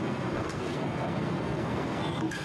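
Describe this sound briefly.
A steel ladle clinking against stainless-steel food pots a few times while food is served, over a steady wash of road traffic noise and background voices.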